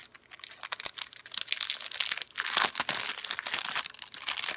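Clear plastic wrapper crinkling and tearing as it is peeled off a stack of trading cards, in a run of irregular crackles that is busiest around the middle.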